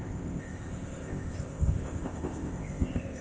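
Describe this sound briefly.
Distant heavy road-construction machinery, dump trucks and earthmoving equipment, running as a steady low rumble.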